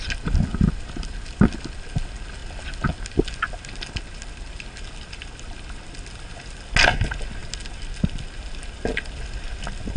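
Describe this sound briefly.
Underwater sound of a freediver descending, picked up through an action camera's housing.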